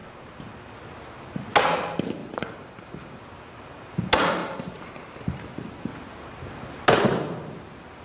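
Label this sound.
sword cut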